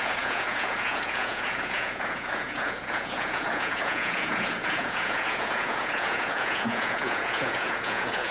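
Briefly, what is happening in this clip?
Audience applauding: a roomful of people clapping.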